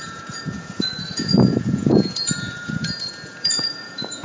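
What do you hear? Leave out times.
Wind chimes ringing, several overlapping tones held steadily. Over them come repeated short rustling bursts close to the microphone from a puppy moving about in the snow.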